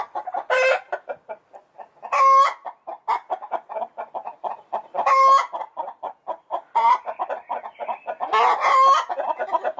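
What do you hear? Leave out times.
A flock of chickens clucking steadily.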